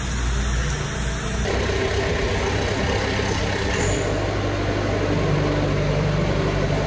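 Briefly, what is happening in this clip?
Hyundai skid steer's diesel engine running steadily under load, its pitch shifting a little as the bucket is tilted forward on the hydraulics.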